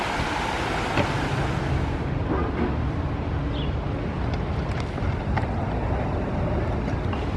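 Creek water running over rocks, cutting off suddenly about one and a half seconds in; then a low rumble of stunt-scooter wheels rolling on concrete, with a few sharp clicks.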